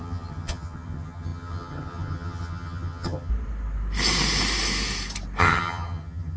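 A man breathing out heavily twice, a long breathy sigh about halfway through and a shorter one a second later, after a low rumble in the first half.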